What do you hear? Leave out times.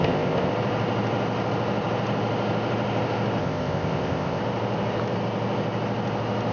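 A steady low engine drone that holds the same pitch and level throughout.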